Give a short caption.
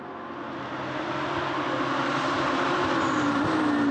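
Audi R8 LMS GT3 Evo II's 5.2-litre V10 racing engine accelerating hard, its note climbing and dropping back at each quick upshift, over several passes. In one pass the note sweeps down before climbing again through the gears.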